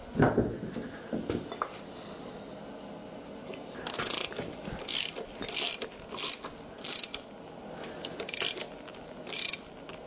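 Hand socket ratchet clicking in short bursts, several times, as the bolts of a bracket are run in on an engine block.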